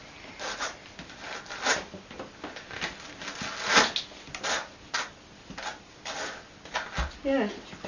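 Hand carders being drawn across each other close to the microphone, carding nettle fibre: a series of irregular, scratchy brushing strokes as the wire teeth pull through the fibre.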